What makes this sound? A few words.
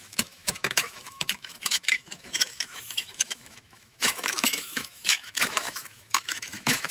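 clattering objects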